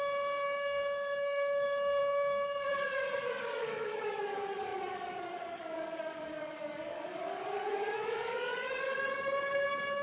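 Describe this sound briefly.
A siren wailing.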